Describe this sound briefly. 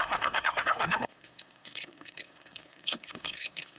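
Knife spine scraping down a ferro rod (fire steel) into birch-bark tinder: a few single strikes.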